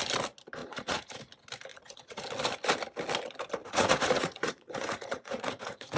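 Plastic markers clattering against each other and against a plastic storage box as hands rummage through it, in a run of quick, irregular clicks and rattles.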